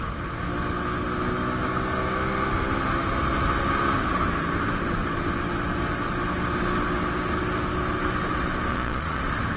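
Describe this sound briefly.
A 150 cc motorcycle engine under way from the rider's seat, with wind noise on the microphone.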